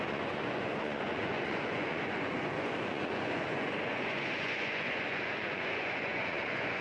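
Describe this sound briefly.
Boeing 737-800's CFM56-7B turbofan engines running at taxi power: a steady jet whine over a broad rush as the airliner taxis.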